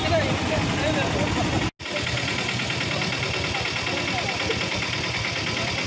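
Street noise: a vehicle engine running near idle under faint, indistinct voices. The sound drops out sharply for a moment about one and a half seconds in.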